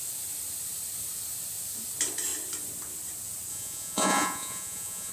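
Hot oil sizzling steadily as gulab jamun deep-fry in a kadhai, with a perforated metal skimmer scraping and clinking against the pan as the fried balls are lifted out. The loudest sound is a single ringing metal clank about four seconds in, with lighter clicks a little before and after it.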